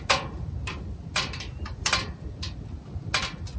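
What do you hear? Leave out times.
Firewood crackling in the stainless wood stove's firebox: irregular sharp pops and clicks of varying loudness over a steady low rumble.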